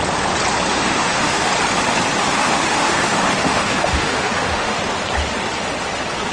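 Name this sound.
creek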